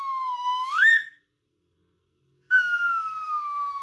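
Slide whistle played with its plunger. A slow downward glide in pitch ends in a quick swoop up about a second in. After a short pause, the same slow falling glide starts again.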